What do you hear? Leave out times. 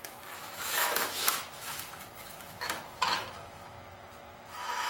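Handling noise: a plexiglass sheet and a metal combination square set down, slid and tapped on a metal table saw top, a string of sharp knocks and short scrapes.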